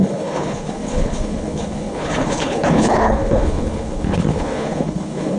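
A few knocks and bumps, like a cabinet or door being handled, in a small bathroom: three of them, the loudest about two and a half seconds in, over a steady low hum.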